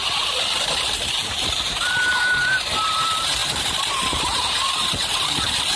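A small wired robot car's geared electric drive motors run steadily with a high hum while its rubber wheels crackle and rattle over clods of dry soil.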